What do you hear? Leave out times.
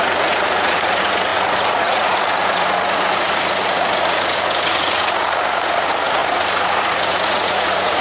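Planalto P 180 MST mobile wood chipper running steadily at work. Its engine and chipping make a continuous loud mechanical drone while chips pour off the discharge conveyor into a truck.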